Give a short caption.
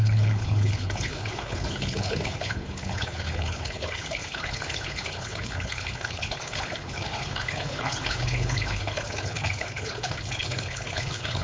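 Kitchen tap running into a stainless steel sink while a clear tumbler is scrubbed with a sponge and rinsed under the stream, with a few light knocks.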